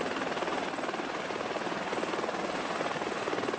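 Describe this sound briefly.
Helicopter heard from inside the cabin while landing: a deep, steady rumble of rotor and engine.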